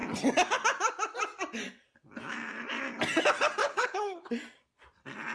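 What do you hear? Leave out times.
Domestic cat yowling in a string of long, wavering calls while held on its back, with a man laughing in between.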